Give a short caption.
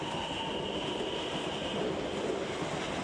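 Greater Anglia Class 720 Aventra electric multiple unit running past at close range.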